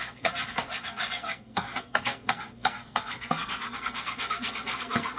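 Danish dough whisk stirring warm water and yeast in a plastic mixing bowl: quick, irregular scraping and clicking against the bowl with a watery swish.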